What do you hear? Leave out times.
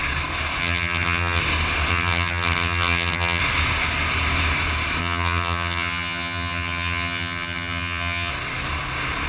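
Sport quad (ATV) engine running as it rides over a dirt track, heard with steady wind rushing over the microphone; the sound stays much the same throughout with small swells.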